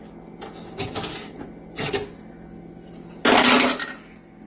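Blue plastic drive caddy holding an SSD, handled against a desktop PC's metal case and drive cage. Light clicks come about one and two seconds in, then a louder clatter about three and a half seconds in.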